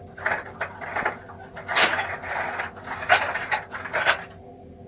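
Small metal parts and tools being handled while a lock cylinder is taken apart: quick, irregular metallic clicks, scrapes and rattles that stop about four and a half seconds in.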